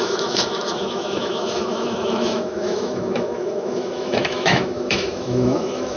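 Honeybees buzzing steadily around an open hive, with a few sharp clicks and a low thud near the end.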